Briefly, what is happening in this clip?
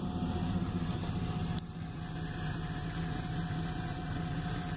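A steady low mechanical hum.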